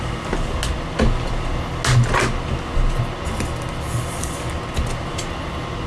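A few scattered sharp clicks and taps from things handled on a desk, the loudest two close together about two seconds in, over a low steady hum.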